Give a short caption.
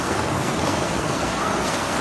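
Sea waves breaking and washing up on the beach.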